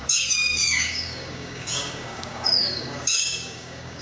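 Birds squawking: several harsh, high calls, some falling in pitch, repeated about four times.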